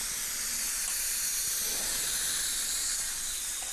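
Dental suction tip in the patient's mouth hissing steadily as it draws in air and saliva, with a few faint clicks.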